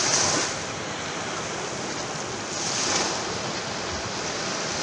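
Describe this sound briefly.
Small sea waves breaking and washing up a sandy shore.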